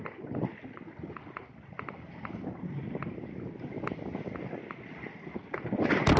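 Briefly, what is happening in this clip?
Water rushing and splashing as a kiteboard skims the water, with spray ticking against the camera housing.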